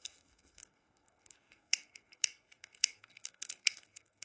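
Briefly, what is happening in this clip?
Dry grass tinder rustling and crackling as it catches fire and is pushed down into a small stainless-steel wood-burning camp stove.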